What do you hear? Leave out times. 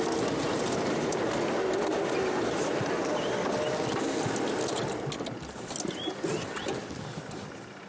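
Open safari vehicle driving on a rough dirt track: a steady wavering engine note with knocks and rattles over bumps.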